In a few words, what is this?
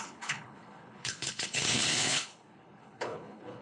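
MIG welder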